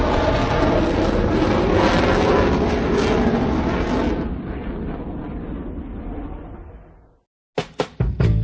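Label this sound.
jet aircraft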